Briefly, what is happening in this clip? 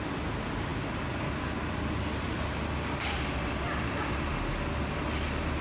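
Double-decker bus's Cummins L9 Euro 6 diesel idling with a steady low rumble under a roofed terminus.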